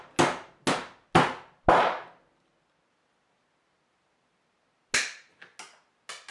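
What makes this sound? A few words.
hammer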